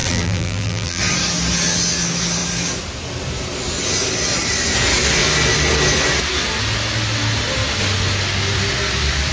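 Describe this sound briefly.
Steady whirring, hissing machine noise with a low hum that shifts in pitch from time to time.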